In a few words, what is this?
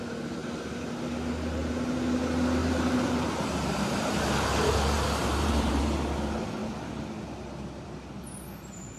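school bus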